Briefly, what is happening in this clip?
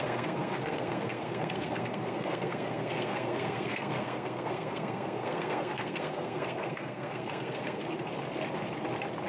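Drum-style chicken plucker running: a scalded chicken tumbling against the spinning rubber fingers under a spray of water. It makes a steady wet noise with a scatter of quick slaps.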